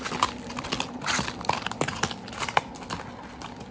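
Horse hooves walking over a track covered in dry fallen leaves: irregular crunching and crackling of the leaves with the dull knocks of the steps.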